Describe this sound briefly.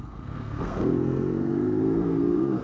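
Yamaha YZ450 dirt bike's four-stroke single-cylinder engine running hard, its pitch rising and falling repeatedly as the throttle is opened and closed.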